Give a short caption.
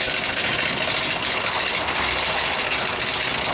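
Hydraulic shop press being run to bring its ram down close onto a stub axle before pressing it into a wheel bearing.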